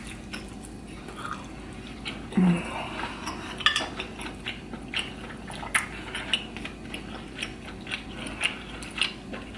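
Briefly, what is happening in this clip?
Close-miked chewing and lip smacking as someone eats a seafood boil in butter sauce, with many short, sharp smacks throughout.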